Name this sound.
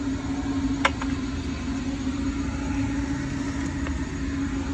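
engine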